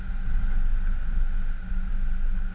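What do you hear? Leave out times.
Pickup truck driving on a rough dirt track while towing an off-road camper trailer: a steady low rumble.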